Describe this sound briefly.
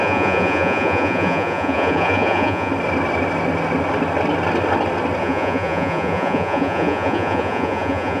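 Sound decoder in a Bachmann OO-gauge Class 37, playing South West Digital's sound file of the English Electric diesel idling through a small EM2 speaker, with a thin high whistle over the engine note.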